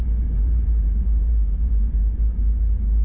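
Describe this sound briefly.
Steady deep rumble of an off-road vehicle driving slowly over a dirt trail, heard from inside the cab: engine and tyre noise.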